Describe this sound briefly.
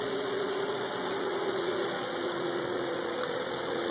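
Outdoor tornado warning siren winding down, its tone slowly falling in pitch and fading, over a steady hiss of rain.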